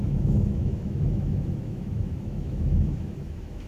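Thunder from a severe thunderstorm: a long low rumble that swells again about two and a half seconds in and fades toward the end.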